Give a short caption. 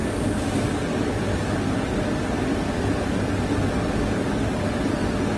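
Hanger-type shot blasting machine running: a steady, loud mechanical whirr of its motors and fans with a low hum underneath.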